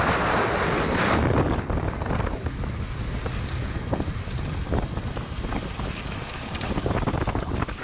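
Wind buffeting the microphone of a camera on a Hero Xpulse 200 motorcycle ridden along a gravel track, with the tyres crunching over stones and a few stones ticking now and then.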